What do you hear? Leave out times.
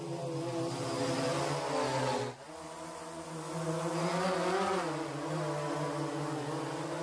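Quadcopter drone motors and propellers buzzing: a steady hum of several tones that wavers up and down in pitch as the rotor speed changes.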